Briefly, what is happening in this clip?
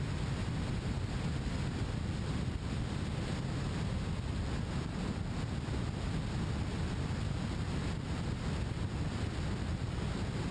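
Steady rush of airflow over a glider in flight, buffeting the microphone of a wing-mounted camera; even and unbroken, heaviest in the low end, with no engine.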